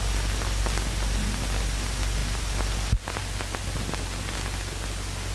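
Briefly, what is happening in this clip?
Steady hiss and low hum of an early sound-film soundtrack with no dialogue.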